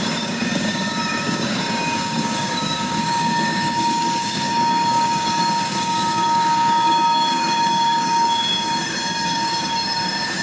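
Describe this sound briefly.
Freight train rolling past: double-stack intermodal cars with a steady, high-pitched wheel squeal of several held tones.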